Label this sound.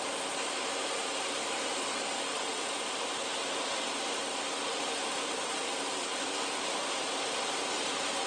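turboprop aircraft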